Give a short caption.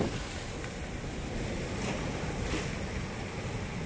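Sea surf breaking on a flat rock shelf.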